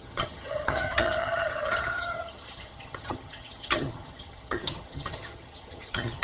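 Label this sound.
rooster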